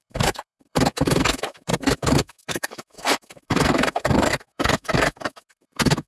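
Hammer driving a chisel into a log wall, the chisel biting and scraping into the wood: irregular short knocks and scrapes, about a dozen over several seconds.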